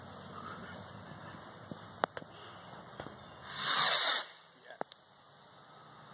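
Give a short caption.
A large firecracker set off in a dirt pile.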